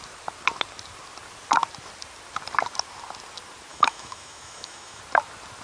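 Small waves slapping and splashing against an action camera's waterproof housing at the sea surface: a string of short, sharp wet clicks and plops at irregular spacing, about one a second.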